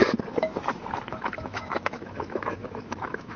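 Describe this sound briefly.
Wet, close-miked chewing and lip-smacking of a person eating spicy food.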